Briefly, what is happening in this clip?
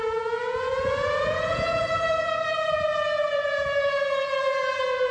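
Tornado warning siren wailing in a repeating cycle.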